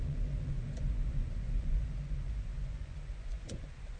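A steady low engine rumble with a low hum, as of an idling vehicle, with a faint click about a second in and another near the end.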